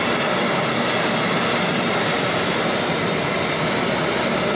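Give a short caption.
Container wagons of a freight train rolling past.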